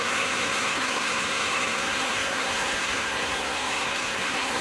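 Electric mixer grinder running at full speed, blending mango chunks with milk into a puree. A loud, steady whirring hum that begins to wind down near the end.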